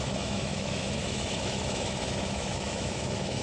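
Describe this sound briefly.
Large helicopter flying low, a steady deep rotor and engine drone with a steady high turbine whine over it.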